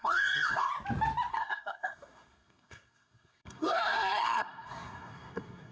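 Startled screams from people being scared: a high scream at the start that trails off into shorter falling cries, then a man's loud yell of fright about three and a half seconds in, lasting about a second.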